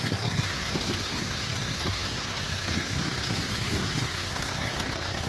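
Toyota 13B four-cylinder diesel engine idling steadily.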